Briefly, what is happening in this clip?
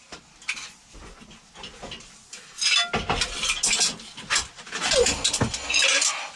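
Metal clanks and clinks from a Predator 420 engine being worked loose from its steel mounting plate and lifted off. A few light knocks come first.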